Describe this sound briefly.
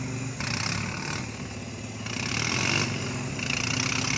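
Several modified riding-mower engines running together at once, their pitch rising and falling as they rev while the mowers push and shove in mud.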